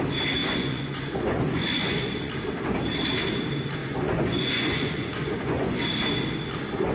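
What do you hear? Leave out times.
4 m hexagonal wire mesh (netting) machine running.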